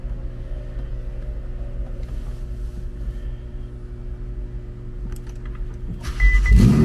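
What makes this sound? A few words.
car engine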